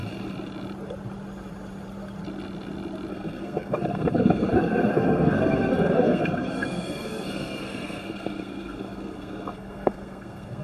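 Scuba diver's exhaled bubbles from the regulator, heard underwater: one bubbling burst of about two and a half seconds near the middle, over a steady low hum.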